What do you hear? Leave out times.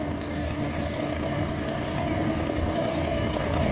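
Brabus-tuned Mercedes-AMG GL63's twin-turbo V8 starting.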